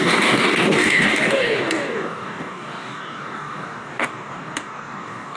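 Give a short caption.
Battery-powered ride-on toy car driving on a paved driveway: its electric motor whines and its hard plastic wheels rattle and click over the pavement.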